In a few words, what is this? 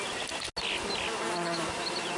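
moth wings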